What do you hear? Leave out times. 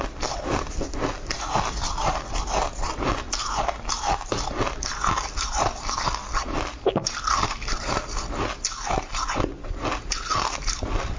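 Close-miked crunching and chewing of mouthfuls of crushed ice, crisp crunches following one another without pause.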